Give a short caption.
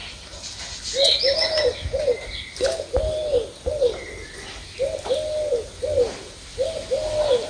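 A dove cooing in repeated phrases of about three notes, six phrases in all, while smaller birds chirp faintly higher up.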